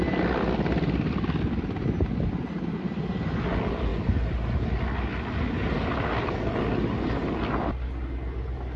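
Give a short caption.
Firefighting helicopter carrying a slung water bucket flying over, its rotors and engines making a steady loud drone.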